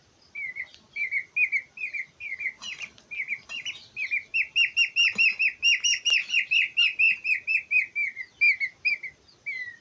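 Peafowl chick peeping: a string of short, falling chirps, a few at a time at first, then a fast steady run of about four a second from about three and a half seconds in, tailing off near the end.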